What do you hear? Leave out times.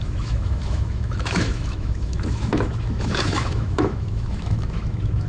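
Water lapping and trickling against a plastic kayak hull under a steady low rumble.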